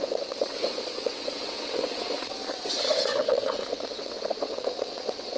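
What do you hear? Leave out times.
Water at a rolling boil in a pot: a dense, continuous bubbling and popping.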